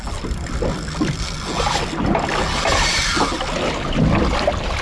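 Steady wind and sea noise around a small fishing boat on open water, with a few faint knocks and clicks.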